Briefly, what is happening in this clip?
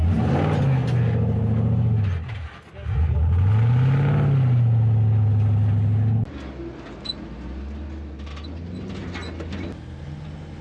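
An off-road truck's engine revving hard under load, the revs rising and falling.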